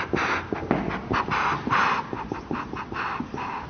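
Marker writing on a whiteboard: a run of short scratchy strokes with small ticks as the tip meets the board.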